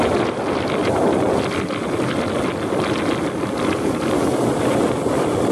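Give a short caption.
Dirt bike engine running under way, with wind buffeting the microphone.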